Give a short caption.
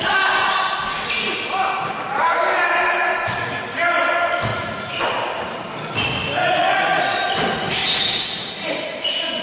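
A basketball bouncing on a gym court, with many separate thuds scattered through the play. Players' voices call out indistinctly over them, and the sound echoes in the large hall.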